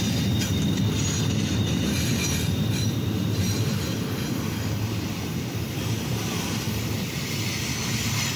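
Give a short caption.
Double-stack intermodal well cars rolling past: a steady rumble of steel wheels on the rails.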